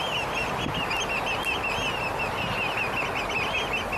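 A flock of Eurasian oystercatchers calling without pause, many short high piping calls overlapping into a chorus over a steady rushing background. Two dull low thumps come right at the start and about half a second in.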